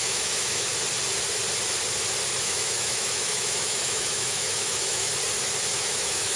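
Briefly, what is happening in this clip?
Steady rushing of a waterfall and fast-flowing river water.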